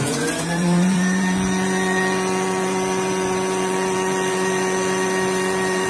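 Electric centrifugal juicer motor: a brief grinding as food is pushed down the chute. Its pitch then climbs back up over about a second and settles into a steady high whine as the motor spins freely with nothing in the chute.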